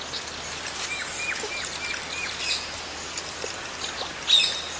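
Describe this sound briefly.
Rural outdoor ambience: small birds chirping and calling throughout, with a few short knocks and clicks.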